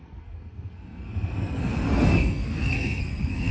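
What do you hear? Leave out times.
SBB double-decker passenger train with a Re 460 electric locomotive passing close by at speed.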